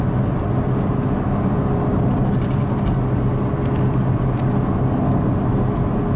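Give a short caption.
Steady engine drone and tyre and road noise heard inside a car cruising on a highway, a constant low hum.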